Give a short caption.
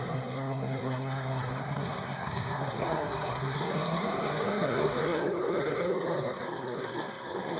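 Several demolition derby cars' engines running and revving together.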